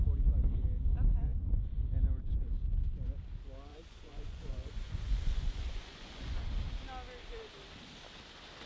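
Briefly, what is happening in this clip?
Wind buffeting the microphone.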